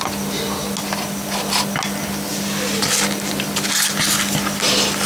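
Handling noises of paper being set down and lined up on a tiled floor: three sharp taps and clicks in the first two seconds, then soft rustling and shuffling of the paper stacks around three to four seconds in. A faint steady low hum runs underneath.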